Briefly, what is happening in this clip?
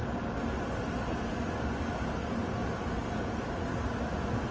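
700 series Shinkansen approaching slowly into a station, a steady rumble.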